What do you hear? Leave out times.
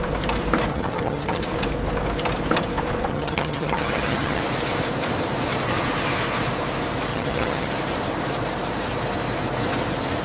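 Printing press running: a steady mechanical hum with a faint held tone and scattered clicks and clatter.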